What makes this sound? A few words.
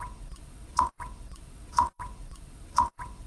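water drop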